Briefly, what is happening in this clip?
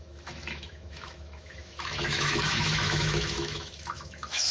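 Soaked sponge squeezed by hand in a basin of sudsy rinse water. Soft squishes come first.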